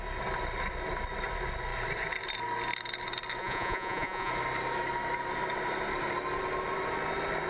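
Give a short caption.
Locost race car's engine pulling hard at high revs, heard from the open cockpit over a steady rush of wind and road noise.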